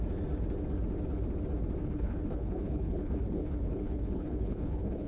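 TEM2UM shunting locomotive's diesel engine running steadily on the first throttle notch under load, driving the main generator during its post-repair break-in load test, heard from inside the cab.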